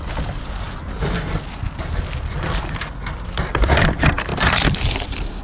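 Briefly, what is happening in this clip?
Dry wood crackling and snapping with rustling, as dead twigs and bark break under handling.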